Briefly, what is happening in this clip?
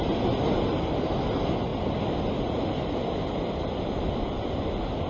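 Heavy ocean surf breaking and washing over a rock ledge, a steady rush of foaming white water.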